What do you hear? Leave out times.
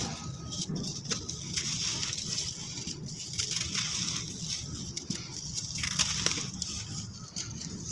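Dry sand and crumbly sand-cement clumps being handled by hand.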